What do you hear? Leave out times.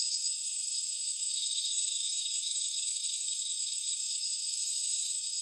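Chorus of night-singing insects such as crickets.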